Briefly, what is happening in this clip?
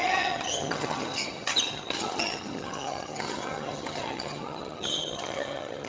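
Badminton rally in a sports hall: rackets hitting the shuttlecock with sharp cracks, and court shoes squeaking on the floor. Voices sound in the background.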